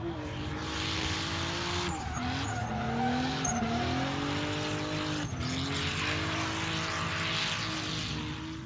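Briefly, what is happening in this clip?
Car engine revving up and down, with tyres squealing and skidding as in drifting.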